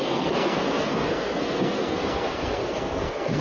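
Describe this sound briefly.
River rapids rushing and splashing around a canoe as it is paddled through whitewater, a steady roar of water.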